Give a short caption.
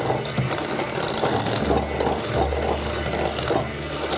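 Cordless hand mixer running steadily, its wire beaters churning through a batter of beaten eggs, sugar, flour and lemon juice in a glass mixing bowl.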